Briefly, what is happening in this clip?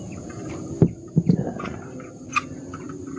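A handful of sharp clicks and knocks as a butane gas canister is handled and fitted at a portable gas stove, over a steady high insect chirring.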